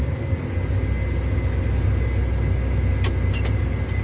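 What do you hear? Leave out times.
A John Deere tractor's diesel engine running steadily, heard from inside its cab, with a combine working alongside.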